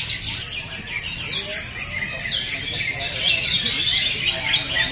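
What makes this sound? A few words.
songbirds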